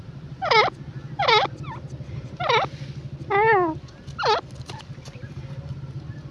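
Grey francolin giving short, sharp calls: four quick notes that sweep down in pitch, spaced about a second apart, with one longer wavering note between the third and fourth.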